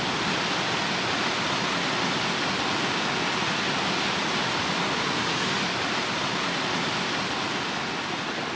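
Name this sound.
waterfall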